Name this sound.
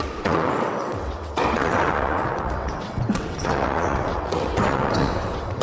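squash ball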